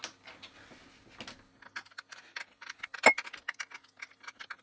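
Rapid small clicks and ticks of an Allen key turning a bolt to fasten a 3D-printed rail kit onto an airsoft rifle, with one sharper click a little over three seconds in. The work is sped up, so the ticks come quickly.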